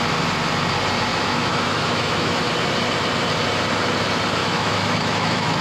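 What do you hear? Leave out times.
School bus engine running steadily, heard from inside the passenger cabin as the bus moves slowly through the lot.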